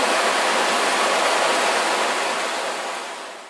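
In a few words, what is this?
stream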